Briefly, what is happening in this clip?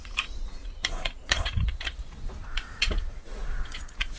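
Irregular light clicks and taps, some sharp, coming in uneven clusters with faint rustling between them.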